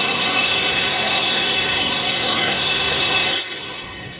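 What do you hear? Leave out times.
Departure horn of a Pakistan Railways GEU-40 diesel locomotive.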